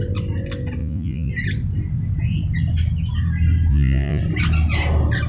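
Javan myna (jalak kebo) calling in a busy run of short chirps, clicks and squeaky notes, thickest in the second half, over a steady low background rumble.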